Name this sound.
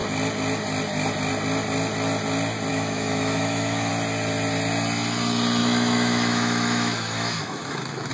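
engine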